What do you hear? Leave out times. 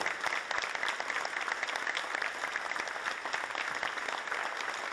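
Crowd applauding: a dense, steady round of clapping from many people.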